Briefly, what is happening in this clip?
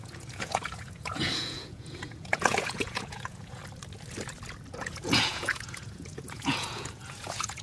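Wet mud and shallow water being worked by hand.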